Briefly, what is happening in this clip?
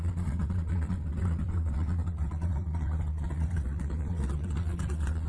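Classic Dodge Challenger R/T's V8 idling steadily, a low exhaust rumble.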